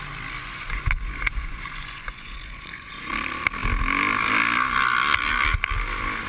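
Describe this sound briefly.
Motocross dirt bike engine racing, revving up and falling back again and again as the rider accelerates and shifts through the turns, heard from a helmet-mounted camera with wind rushing over the microphone. Sharp knocks from the bike hitting bumps in the track break in now and then.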